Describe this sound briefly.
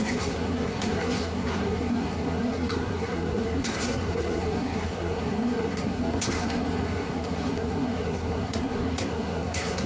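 A metal spatula scraping and knocking against an iron kadai as grated carrot and khoa are stirred together, with scattered sharp clicks over a steady low hum.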